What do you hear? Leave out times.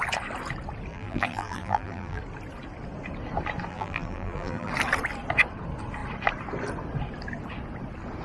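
Shallow water sloshing and splashing irregularly as an underwater metal detector's coil and shaft are swept back and forth through it.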